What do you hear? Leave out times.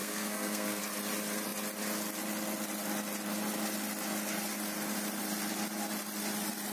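John Deere 5075 tractor engine running steadily under load while driving a Happy Seeder through straw stubble, with a constant hum of unchanging pitch.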